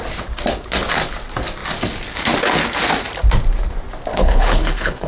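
Plastic shrink wrap crackling and tearing as it is stripped off a trading-card box, and the cardboard box being opened, in a dense, irregular run of crinkles. A few dull handling bumps come about three to four seconds in.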